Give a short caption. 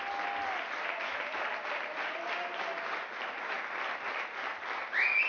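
Audience applause, steady and dense.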